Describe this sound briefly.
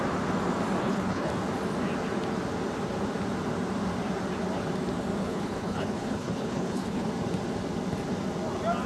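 Outdoor small-sided football match: distant players' shouts and calls over a steady background hum, with a few sharp ball-kick knocks.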